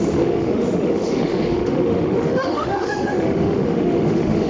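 Subway train car running, heard from inside the car: a steady, even noise of the moving train.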